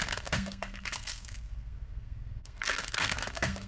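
Car tyre rolling over and crushing plastic toy pigeon figures: two bursts of cracking and crunching, the second starting about two and a half seconds in, over a steady low rumble from the car.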